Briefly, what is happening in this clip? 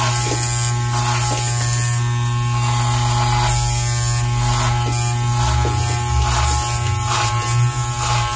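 Corded electric hair clippers running with a steady buzz as they are passed over the sides of the head, with short irregular rasps as the blades cut through hair.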